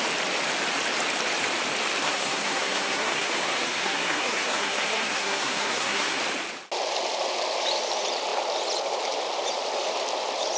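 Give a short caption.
Small mountain creek running over rocks, a steady rush of water.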